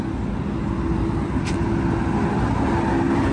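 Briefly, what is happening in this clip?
A motor vehicle's engine running on the street and drawing closer, growing steadily louder, over general street traffic.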